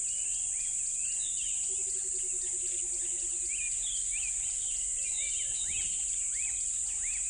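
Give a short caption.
Steady high-pitched drone of a cricket chorus.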